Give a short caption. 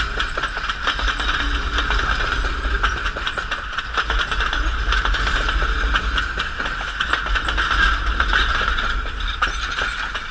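Train horn sounds at a grade crossing.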